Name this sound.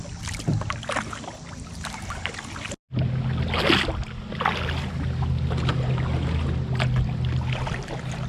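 canoe paddle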